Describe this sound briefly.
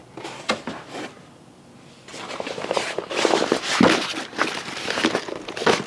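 Plastic packaging crinkling and fabric rustling as a new tote bag is unpacked and handled, in irregular bursts with small clicks.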